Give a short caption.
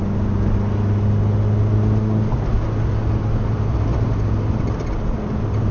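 Car being driven on a city road: a steady engine drone with road and tyre noise.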